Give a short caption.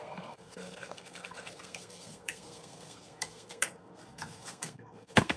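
Bathroom cleaning sounds.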